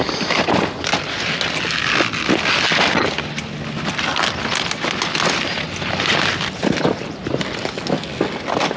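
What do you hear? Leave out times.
Broccoli being harvested by hand: leaves rustling and stems crackling and snapping as heads are cut with a knife. The sound comes in irregular crackly bursts.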